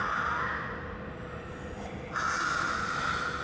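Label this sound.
breathing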